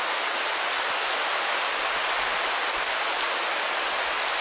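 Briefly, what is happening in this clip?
Heavy rain falling steadily, a dense, even hiss.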